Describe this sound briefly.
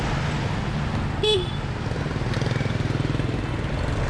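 Riding a motorbike through city traffic: a steady low rumble of engine and road noise.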